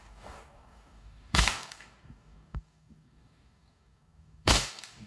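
Two shots from a .22LR semi-automatic rimfire rifle, a Ruger 10/22 variant, about three seconds apart, each a sharp crack that dies away quickly, with a fainter click after each.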